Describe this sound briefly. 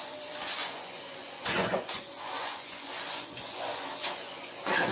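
Vacuum cleaner running steadily with a thin motor whine as its floor nozzle is pushed over a laminate floor.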